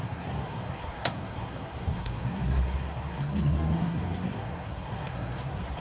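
Metal spoon and fork clicking against a ceramic plate during a meal: a handful of sharp, separate clicks over steady background noise. A low hum rises for about two seconds near the middle.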